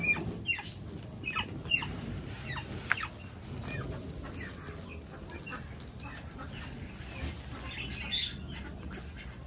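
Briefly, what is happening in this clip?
Farm birds flapping their wings.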